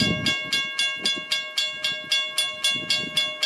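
Railroad crossing bell ringing in a fast, even series of strikes, about four a second, each strike ringing on into the next. The crossing has activated with no train at it, a false activation from a signal malfunction.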